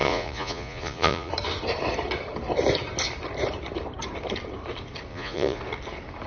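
A metal spoon and plastic chopsticks clink and scrape against a ceramic bowl of noodle soup while the noodles are stirred and lifted, with a few sharp clicks, and a slurp of noodles about halfway through.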